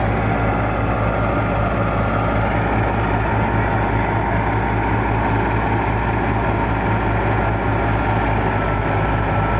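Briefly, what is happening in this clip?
1978 Fiat 480 tractor's three-cylinder diesel engine running under load, turning a wheat threshing machine through its PTO shaft.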